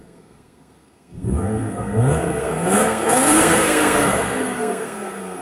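BMW E36 325i's 2.5-litre straight-six, heard at the twin-tip exhaust, revved while the car is stationary. It idles quietly for about a second and a half, then is revved up sharply, climbing to a peak about halfway through, and falls back slowly toward idle.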